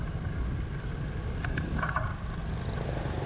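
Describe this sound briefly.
Motorcycle ride on a town road: a motorcycle engine running under wind and road noise on a mounted camera, with other traffic.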